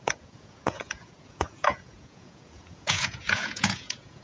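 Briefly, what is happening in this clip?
Irregular clicks, taps and short scraping rustles from a power-supply circuit board and tools being handled on a workbench.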